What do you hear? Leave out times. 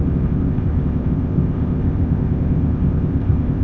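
Airbus A320's two IAE V2500-A5 turbofan engines at takeoff thrust during the takeoff roll, heard inside the cabin: a steady, loud low rumble with no breaks.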